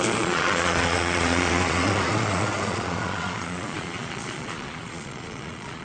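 Ashok Leyland tipper truck's diesel engine and tyres as it drives past close by, fading steadily as it moves away. A brief hiss near the start.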